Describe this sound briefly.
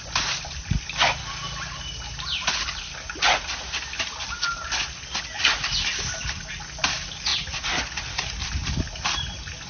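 A shovel scooping and scraping damp cement mix into a mould while a wooden stick tamps it down around a bamboo tube.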